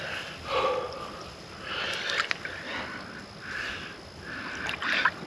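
A man's heavy breathing under strain, about one breath every second and a half, as he heaves a heavy anchor up a muddy bank, with a few faint sharp knocks.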